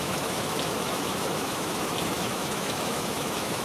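Steady rain falling, an even hiss at a constant level.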